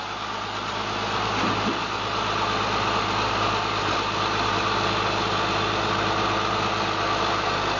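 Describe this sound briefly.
Case IH 9250 four-wheel-drive tractor's diesel engine running at low speed as the tractor climbs the ramps onto a lowboy trailer. Its sound dips briefly a few times.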